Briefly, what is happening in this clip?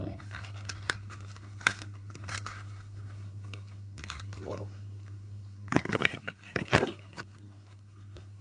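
Paper crinkling and rustling as a folded paper dragon puppet is handled.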